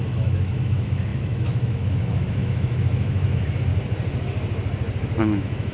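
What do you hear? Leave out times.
A vehicle engine idling with a steady low hum.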